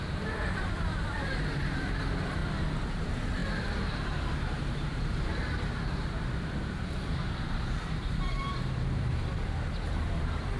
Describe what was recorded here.
Walking in the Park, Traffic sound, The plane flew through, sound of birds